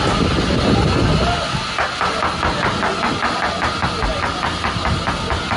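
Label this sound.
tapping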